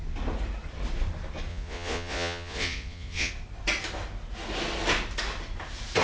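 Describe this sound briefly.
Footsteps, scuffs and clatter on a loose, not-yet-fastened OSB subfloor inside a box truck's cargo box.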